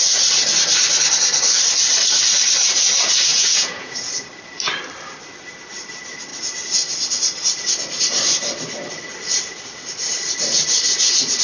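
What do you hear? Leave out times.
Fingers and palms rubbing dry pastel into drawing paper to blend it.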